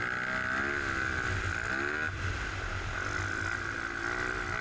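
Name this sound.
ATV engine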